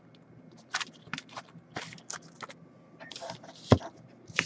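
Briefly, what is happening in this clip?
Irregular light clicks and plastic crinkles from trading cards in thin plastic sleeves and rigid plastic toploaders being handled and set down on a desk.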